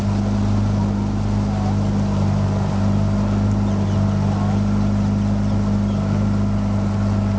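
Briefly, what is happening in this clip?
Motorboat engine running at a steady speed.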